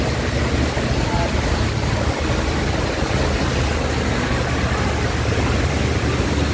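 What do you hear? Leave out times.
Wind noise on the phone's microphone.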